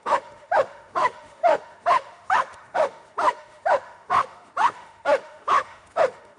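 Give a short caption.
Young German shepherd barking steadily at the helper during protection-work agitation.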